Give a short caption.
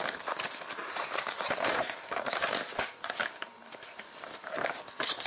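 Paper instruction booklet rustling and crinkling as its pages are handled and turned.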